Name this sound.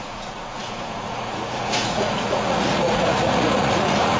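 rifle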